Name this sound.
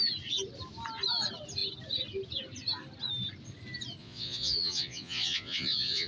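songbirds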